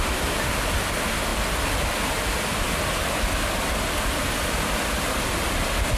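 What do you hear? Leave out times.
Water from a tiered rock waterfall splashing down the stone steps into a pond, a steady, dense rush.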